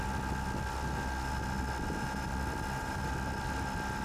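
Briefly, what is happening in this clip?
A quadcopter drone's rotors running with a steady high whine over a low noisy hum.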